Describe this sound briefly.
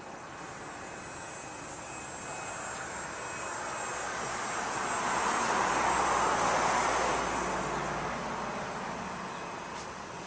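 An airplane passing.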